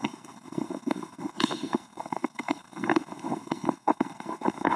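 Small plastic LEGO bricks and their packaging being handled: scattered light clicks and clatters as pieces are picked through and pressed together, with a sharper click near the end.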